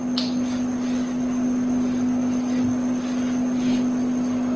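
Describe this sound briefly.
Steady low hum with a fainter high whine above it, over quiet room tone.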